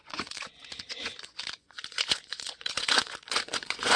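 A trading card pack's wrapper being torn open and crinkled by hand: a run of crackling tears and rustles with a short pause a little under halfway through.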